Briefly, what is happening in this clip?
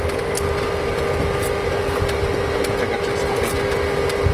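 Steady flight-deck noise of a Boeing 707 taxiing on its Pratt & Whitney JT3D turbofans: a constant hum with one steady tone over a low rumble, heard inside the cockpit.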